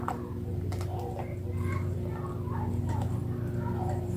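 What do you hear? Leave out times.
Silicone spatula stirring a thick melted soap mixture in a stainless steel bowl: faint scraping with scattered light clicks against the metal, over a steady low hum.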